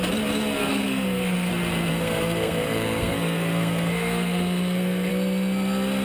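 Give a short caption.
Porsche 997 GT3 Cup race car's flat-six engine heard from inside the cockpit at racing speed. The revs climb and drop sharply several times with gear changes, and sweep down and back up through the braking and acceleration of the corners.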